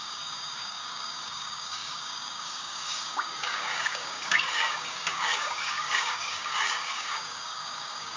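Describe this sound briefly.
Water running from a kitchen tap, likely filling a pot to cook gungo peas, with clinks of the pot and utensils now and then.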